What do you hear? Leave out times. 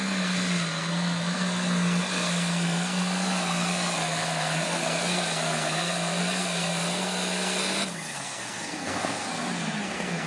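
Case IH pulling tractor's diesel engine at full throttle, hauling a weight-transfer sled, with a high steady whistle over the engine note.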